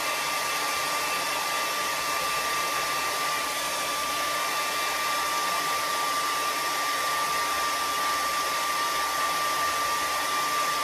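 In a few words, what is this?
hair dryer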